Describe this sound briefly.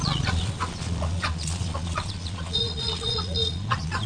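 Domestic chickens clucking on and off in short scattered calls.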